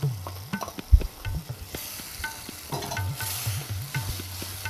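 A utensil stirring and scraping in a karai, tapping against the pan again and again, while boiled red kidney beans fry in spiced oil with a sizzle that grows stronger about halfway through.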